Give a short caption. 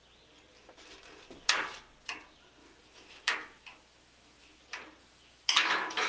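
A metal hand tool clicking and scraping against a window screen frame in short irregular bursts.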